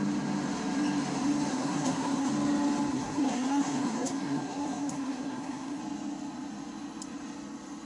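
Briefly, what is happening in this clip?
CSX freight train rolling past at a grade crossing, its cars rumbling and clattering over the rails.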